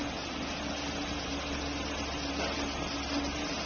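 Chevrolet LT1 V8 running steadily under dynamometer test, a loud even engine noise with a deep low rumble that fades shortly before the end. The engine is badly worn, with bad rings letting heavy blow-by through.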